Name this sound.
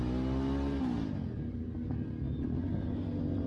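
motorcycle engine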